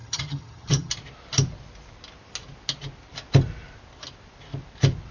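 Gear lever and remote shift linkage of a Mazda RX8 six-speed gearbox being worked through the gears: a series of sharp, irregular metallic clicks and clunks, roughly every half second.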